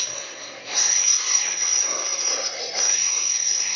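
Electric hand drill boring a hole into the base of a clay pot. The motor whine rises and falls in pitch, easing off briefly about a second in and again about three seconds in before speeding back up.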